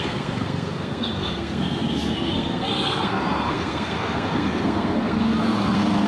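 Road traffic going past, a steady mix of engines and tyres, with one vehicle passing closer and louder near the end.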